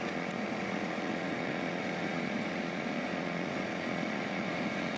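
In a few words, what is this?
small engine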